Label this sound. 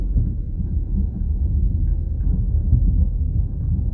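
car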